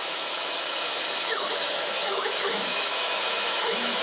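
CNC router milling Styrodur (XPS foam) with a 6 mm radius cutter: the spindle runs with a steady whine over a constant rush of noise. A few short tones glide up and down in pitch along the way.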